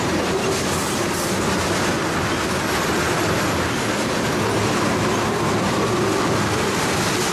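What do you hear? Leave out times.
Freight train of tank cars rolling past at close range: the steady, loud noise of steel wheels on rail, with clickety-clack as the wheels pass over rail joints.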